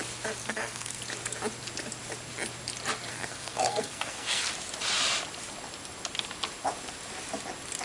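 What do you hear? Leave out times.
Welsh Springer Spaniel puppies play-fighting: many short, soft grunts and squeaks.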